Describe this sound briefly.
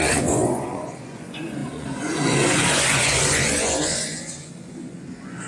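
Small underbone road-race motorcycles passing at full throttle.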